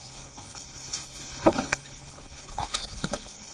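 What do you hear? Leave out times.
A handful of short wooden knocks and bumps as the hive in the wooden bee house is handled.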